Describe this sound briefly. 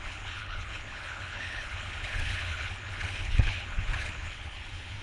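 Wind buffeting the microphone of a body-mounted action camera during a ski descent, with skis hissing through loose snow.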